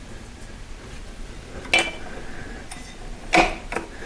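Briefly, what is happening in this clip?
Metal clinking of a SRAM 12-speed bicycle cassette's steel sprockets as it is handled and slid onto the trainer's XDR freehub.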